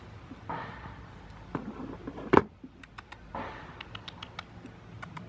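A goat nosing and bumping the camera up close: rustling and handling noise on the microphone, with one hard knock about two seconds in and a run of small clicks after it.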